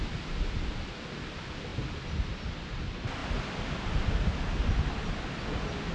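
Wind buffeting a small camera microphone: an irregular low rumble under a steady hiss, which turns brighter and more even about halfway through.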